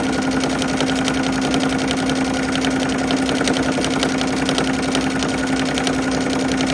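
Electric sewing machine running steadily at speed, its motor humming under rapid, even needle strokes as it stitches forward through about six layers of fabric without backstitching.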